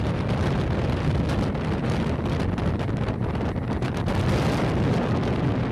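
A Golfstream (Parsun) T8 two-stroke 8 hp outboard motor running under way at speed, its low drone mixed with the rush of water from the wake. Heavy wind buffeting on the microphone is as loud as the motor.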